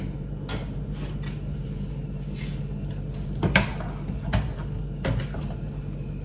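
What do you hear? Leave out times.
Spoon stirring thick oats-and-semolina batter in a glass bowl.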